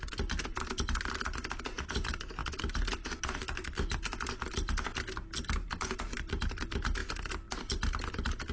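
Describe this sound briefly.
Fast typing on Fujitsu tactile magnetic reed keyswitches (a Fujitsu N860 keyboard), a dense run of keystrokes with a very bassy sound.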